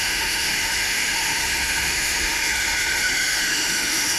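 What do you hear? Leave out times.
Steam hissing steadily from the Stephenson's Rocket replica steam locomotive standing in steam.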